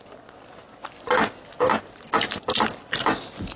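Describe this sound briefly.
Close-miked chewing and mouth smacks of people eating rice and fish curry with their hands: short, irregular clicks and smacks with quiet gaps between them.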